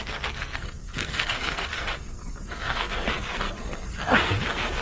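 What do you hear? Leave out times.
Footsteps wading and sloshing through shallow water and wet grass, in irregular bursts of splashing and swishing.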